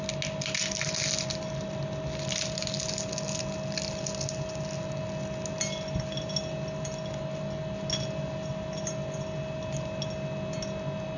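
Crisp layers of a potato börek made with yufka pastry crackling as hands break it apart, in two bursts of crackle about half a second in and two and a half seconds in, then scattered small crackles as flakes fall onto a glass plate. The crackle shows the pastry still crisp the day after baking. A faint steady hum runs underneath.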